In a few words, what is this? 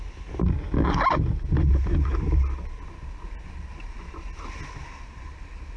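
waves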